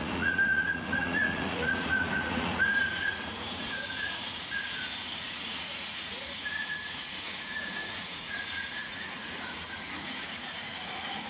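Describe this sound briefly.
Intermodal freight train's wagons rolling past, their wheels giving a run of short, broken high-pitched squeals over a steady rail rumble.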